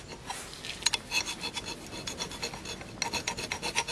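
A chisel blade scraping in short strokes across the flange of an old Ford 300 straight-six water pump, taking off leftover bits of old gasket so the new gasket will seal. The strokes are sparse at first and come in a quicker, steady run from about three seconds in.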